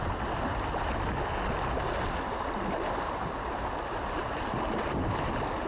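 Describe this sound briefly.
Shallow river rapids rushing and splashing steadily around a kayak, with a few low rumbles of wind on the microphone.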